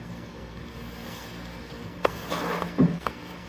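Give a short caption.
Small packaged items being handled and set down on a tabletop: a few light knocks and taps.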